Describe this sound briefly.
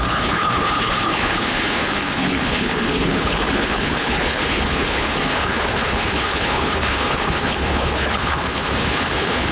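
Heavy rain pouring steadily onto a wet road, with the low rumble of passing traffic (auto-rickshaws, motorbikes and cars) driving through the water.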